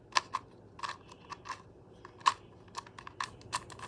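A dozen or so irregular sharp plastic clicks and snaps from a GAN 249 V2 2x2 speedcube being twisted and pulled apart by hand, its pieces knocking and popping against each other.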